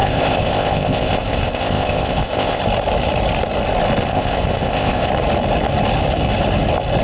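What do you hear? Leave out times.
Wind rumbling on a bicycle-mounted camera's microphone while the bike rattles over a rough dirt road, with tyre noise and scattered knocks.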